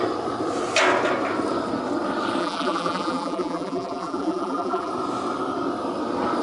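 Propane weed-burner torch burning with a steady rushing noise. About half a second in there is one sudden loud burst that fades within half a second.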